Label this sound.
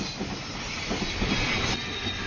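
freight train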